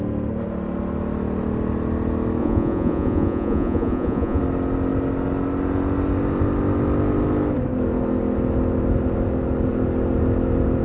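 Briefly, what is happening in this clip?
BMW F 900 XR's parallel-twin engine through its stock exhaust, heard from the rider's seat at road speed over a steady wind rumble.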